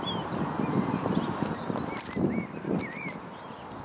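Steady outdoor rushing noise with small birds chirping a few times, and a cluster of faint sharp clicks and soft knocks around two seconds in.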